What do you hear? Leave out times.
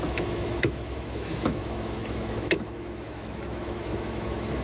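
A vehicle engine idling steadily, with a few sharp clicks and knocks as a hood is opened and jumper-cable clamps are handled at a battery.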